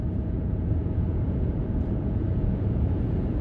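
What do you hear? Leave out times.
Steady road and engine rumble of a Dodge Grand Caravan minivan cruising on a highway, heard from inside the cabin.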